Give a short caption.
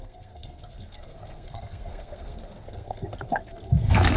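A scuba diver's breathing heard underwater.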